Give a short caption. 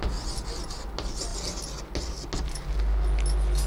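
Chalk tapping and scratching on a chalkboard as a word is written, with bangles on the writing wrist clinking in short jingles.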